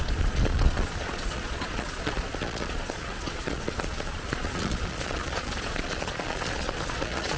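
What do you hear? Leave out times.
Steady rain falling, a dense patter of drops on hard surfaces.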